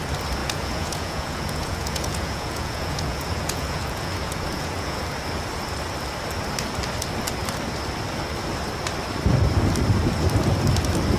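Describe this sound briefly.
Layered night ambience of rain hissing, a campfire crackling with scattered sharp pops, and a steady high cricket trill.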